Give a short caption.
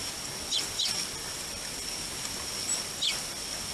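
Eurasian tree sparrows chirping.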